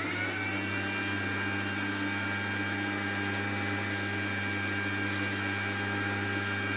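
Panasonic electric mixer grinder starting up about a third of half a second in, its motor whine rising in pitch as it spins up, then running steadily as it grinds a jar of dry-roasted coriander seeds and whole spices into powder.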